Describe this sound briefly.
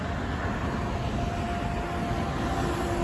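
Road traffic on a multi-lane highway: cars pass close by one after another over a steady roar of tyres.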